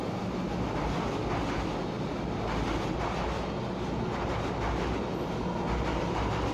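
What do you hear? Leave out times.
MTR M-Train electric multiple unit pulling out of the platform.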